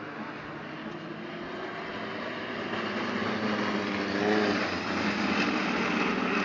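Piston engines of four single-engine propeller aerobatic planes flying in formation, a droning growl that swells as they pass overhead, loudest about four and a half seconds in, with a slight dip in pitch there.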